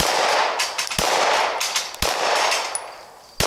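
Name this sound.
pistol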